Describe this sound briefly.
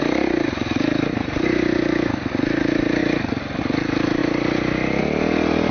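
A 2021 GasGas MC450F dirt bike's 450 cc four-stroke single-cylinder engine running under way.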